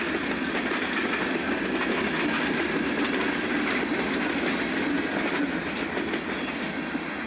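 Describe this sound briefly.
Freight cars rolling past at a grade crossing, wheels clattering over the rail joints.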